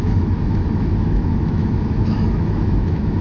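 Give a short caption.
Cabin noise of a Boeing 737-800 taxiing: a steady low rumble from its CFM56 engines at taxi power and its wheels on the taxiway.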